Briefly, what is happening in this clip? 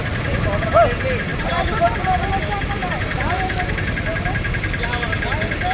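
Several men's voices talking in the background over a steady low rumble.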